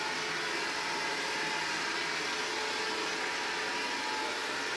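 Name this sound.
vacuum cleaner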